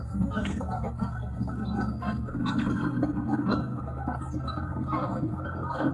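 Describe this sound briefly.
Cabin noise inside a moving city bus: the engine's steady low drone under constant small clicks and rattles.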